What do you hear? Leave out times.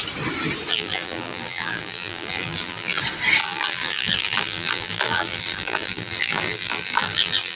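Black plastic drip-irrigation tubing being uncoiled and handled: scattered light clicks, taps and scrapes as the tube is pulled and knocks against itself and the wall.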